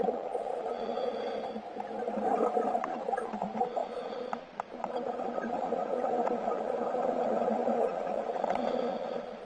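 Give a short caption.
Scuba diver breathing through a regulator, heard underwater.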